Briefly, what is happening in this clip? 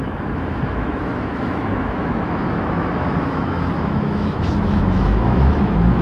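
Outdoor background noise.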